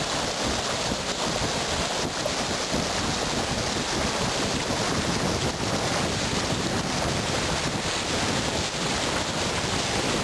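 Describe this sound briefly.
Water rushing and splashing as a moving boat's bow cuts through it, with wind noise on the microphone; an even, steady sound with no distinct events.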